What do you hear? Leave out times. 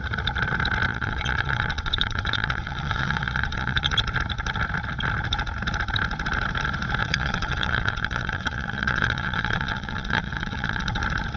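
Dirt-track stock car's engine running hard under race load, heard from inside the car's cockpit, with small rises and falls in pitch and a steady high whine over it.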